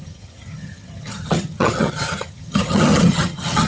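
Transparent plastic ruler being shifted and set down on a sheet of paper: a few soft scrapes and taps that start about one and a half seconds in, the loudest near the end.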